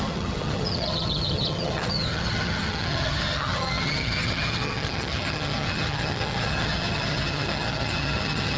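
An Airbus A320 airliner's jet engines rising in pitch to a high whine and then holding it steady as the plane rolls along a wet runway, over a steady low rumble.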